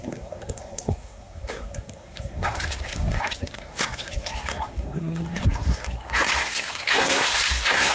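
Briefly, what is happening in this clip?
Water sloshing and splashing in uneven surges as a person moves about while swimming or wading.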